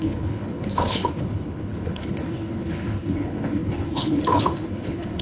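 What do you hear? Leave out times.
Stainless-steel kitchen vessels clinking as they are handled.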